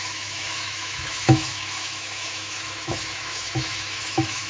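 Chicken pieces sizzling as they fry in hot oil in a pot, stirred with a wooden spatula that knocks against the pot a few times, the loudest knock about one and a half seconds in.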